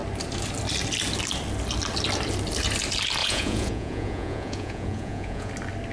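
Water poured from a plastic bottle into a pot of cooking dumplings, splashing unevenly for about three and a half seconds. After that it goes quiet apart from a couple of faint ticks.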